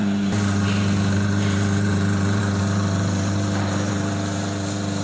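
Electric motor of a countertop sugarcane juice machine running with a steady hum.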